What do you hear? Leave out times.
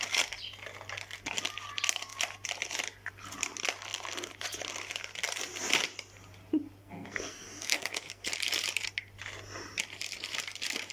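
Plain square Ülker biscuits being shuffled by hand on a plate: a dry, crisp rustling and crinkling with many small clicks, coming in clusters. A faint steady hum lies beneath.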